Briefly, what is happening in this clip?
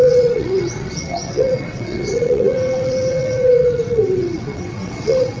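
Barbary dove of the 'puter pelung' long-cooing kind cooing.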